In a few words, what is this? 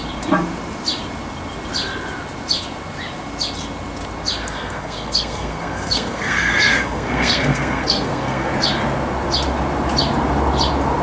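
sparrow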